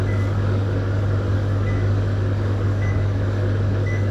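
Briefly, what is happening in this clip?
Kyocera TASKalfa 4053ci colour copier-printer running with a steady low hum.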